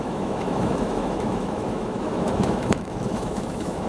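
Car driving over a gravel road, heard from inside the cabin: a steady rumble of tyres and engine, with a few sharp clicks between two and three seconds in, the loudest just before three seconds.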